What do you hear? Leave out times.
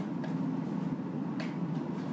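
Cardboard packaging being handled: a shipping box's flaps opened and an inner box pulled out and set down, with irregular knocks, scrapes and rustles of cardboard over a steady low hum.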